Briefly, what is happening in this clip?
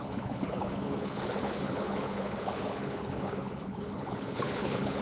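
Steady low drone of a boat engine offshore, holding one even pitch, over a hiss of wind and small waves on the shore.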